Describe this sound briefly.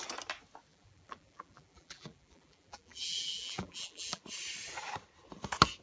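Plastic toy figures being handled in a plastic dollhouse.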